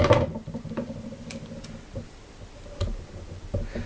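Hands handling a small piece of sellotape and paper on a wooden table: a short rustle just after the start, then a few light clicks and taps as the tape is pressed down.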